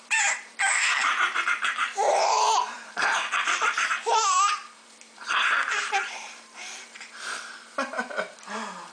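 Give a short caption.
A five-month-old baby laughing in repeated bursts, some rising into high-pitched, wavering squeals, with short breaths and pauses between them.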